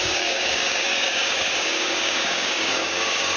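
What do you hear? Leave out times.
Ryobi cordless jigsaw with a coarse, few-teeth blade cutting through plywood, running steadily at full speed. The blade cuts only on the upstroke and makes a fast, rough cut.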